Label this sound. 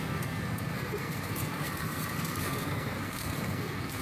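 vehicle rumble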